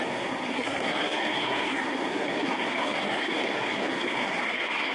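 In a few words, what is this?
model train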